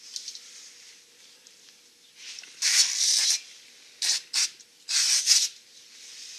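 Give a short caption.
Aerosol brake cleaner sprayed in four short hisses.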